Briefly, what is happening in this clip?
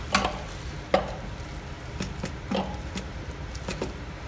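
A spatula scrapes and knocks against a food processor bowl as a thick, chunky chickpea-loaf mixture is scooped out into a loaf pan.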